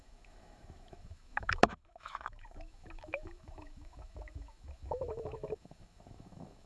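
Muffled sound heard underwater: a sharp knock about one and a half seconds in, then crackling and gurgling from rising air bubbles.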